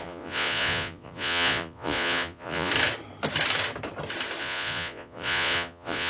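Hand-cranked roller mechanism of an original Hitachi train destination blind, rattling in short repeated spurts, about one and a half a second, as the blind is wound on from one destination to the next.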